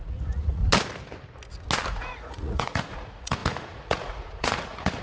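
Scattered rifle shots fired with blanks in a staged battle: about seven sharp reports at irregular intervals, two of them in quick succession about halfway through.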